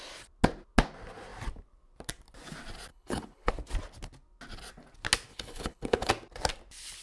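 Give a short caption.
Cardboard laptop packaging and paper inserts being handled: boxes and sleeves opened, papers slid out. The sound is a series of sharp taps, knocks and scrapes with rustling between them, in bursts separated by brief silences.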